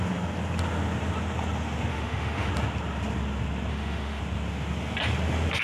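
Car driving along a road, heard from inside the cabin: a steady low engine and road hum. Near the end two short, louder sounds come about half a second apart.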